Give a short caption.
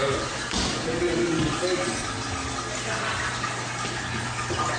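An infant babbling softly, in short bits, while several sharp knocks sound on a hard floor.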